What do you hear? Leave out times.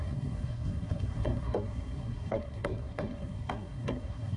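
Meat cleaver chopping through a grilled duck on a thick wooden chopping block.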